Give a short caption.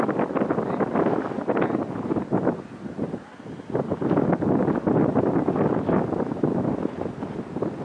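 Wind buffeting the camera's microphone: a loud, irregular rumble that rises and falls in gusts, with brief lulls.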